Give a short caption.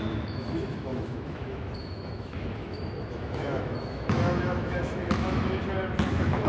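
Indoor basketball game: the ball bouncing on the wooden gym floor, sneakers squeaking in short high squeals, and players shouting, all echoing in the large hall.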